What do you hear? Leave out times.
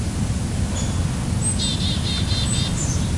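Small songbird calling over and over.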